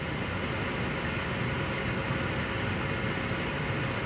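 Gas furnace's inducer (draft) fan motor running steadily, an even mechanical noise with a faint thin tone. This is during a call for heat with the hot surface igniter glowing, and no burner ignition is heard: the gas fails to light off because the igniter is not sitting directly in the gas flow.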